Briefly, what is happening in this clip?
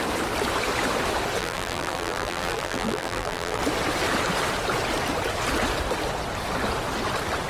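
Steady flowing water, like a stream.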